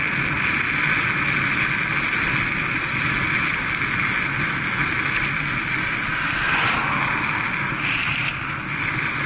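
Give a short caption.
Road bicycle ridden hard at about 25 mph: steady wind rush and tyre noise on tarmac.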